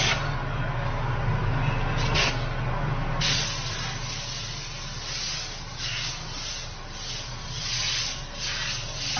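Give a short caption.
Omni 3000 airbrush spraying paint.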